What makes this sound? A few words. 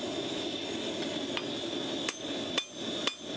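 hammer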